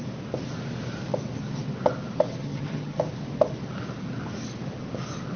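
Dry-erase marker writing on a whiteboard: a string of short, faint squeaks and strokes.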